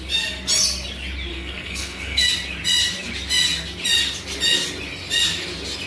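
Caged birds squawking in short, harsh calls over and over, about one or two a second, over a low steady hum.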